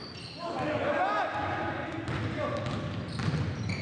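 A basketball being dribbled on a hardwood gym floor while players call out to each other, the sounds echoing in a large gym.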